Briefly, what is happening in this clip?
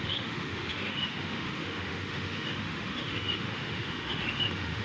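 Sooty-headed bulbul (kutilang) calling.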